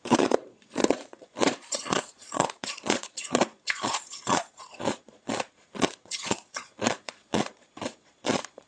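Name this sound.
ice chewing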